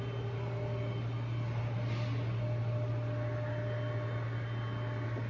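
Steady, loud low machine hum, with a brief hiss about two seconds in.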